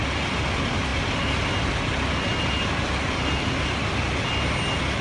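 Fire trucks' engines running steadily, a dense low rumble, with faint short high beeps about once a second.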